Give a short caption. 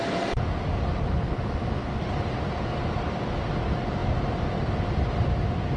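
Diesel locomotive of a Chicago Central & Pacific train passing close by, with a few short squeaks and clicks.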